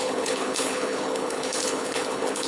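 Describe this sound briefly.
Fish paste squished through a gloved hand and scooped off with a spoon, with scattered light clicks of the metal spoon against the ceramic bowl.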